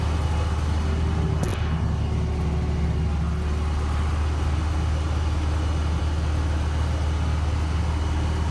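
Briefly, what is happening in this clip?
Case 580 backhoe's diesel engine running steadily under load while plowing deep snow, heard from inside the cab as a constant low drone.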